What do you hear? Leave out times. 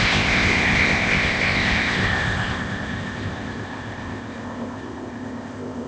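Shinkansen bullet train passing through the station at high speed.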